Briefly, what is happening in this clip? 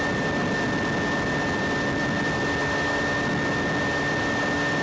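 Aircraft engine heard inside the cockpit in flight.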